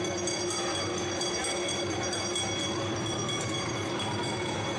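Several large taiko drums beaten together in a dense, steady rumble, with no single stroke standing out.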